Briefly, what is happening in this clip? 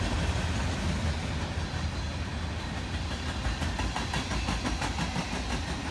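Freight train cars rolling past close by: a steady, loud rumble of steel wheels on the rails.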